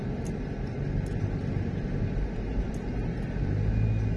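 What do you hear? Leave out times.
Car driving slowly in town traffic: a steady low rumble of engine and road noise, with faint scattered ticks above it.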